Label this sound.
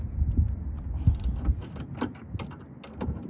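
ratchet wrench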